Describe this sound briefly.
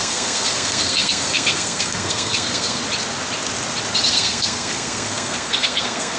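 Steady hiss of light rain and breeze in tree leaves, with small birds chirping in short clusters of quick high notes a few times.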